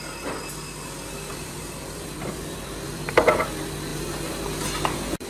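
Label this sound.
machinery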